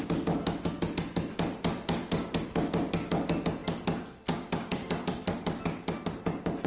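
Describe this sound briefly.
A wooden spoon repeatedly pounds brownie crisps sealed in a plastic zip-lock bag on a wooden cutting board, crushing them into crumbs.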